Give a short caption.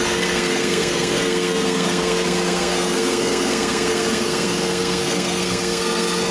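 iRobot Roomba J7+ robot vacuum running.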